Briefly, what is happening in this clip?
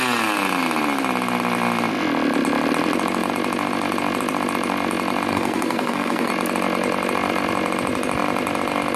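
OS Max FP40 single-cylinder two-stroke glow model engine running at high revs on a test stand, turning an 11x5 propeller, with a steady high-pitched buzz.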